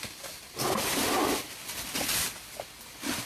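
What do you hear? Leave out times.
Asian elephant feeding in thick undergrowth, its trunk tearing and pulling leafy bamboo and grass.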